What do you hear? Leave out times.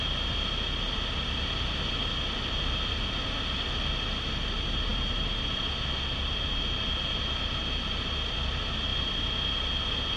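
Cabin sound of an Airbus AS350/H125 Écureuil helicopter in cruise: a steady, loud high-pitched whine over a low rotor drone.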